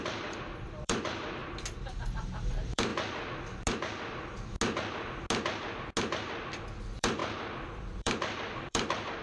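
Pistol fired at an indoor range: about eleven shots, unevenly spaced roughly a second apart, each echoing briefly off the walls, with fainter reports in between.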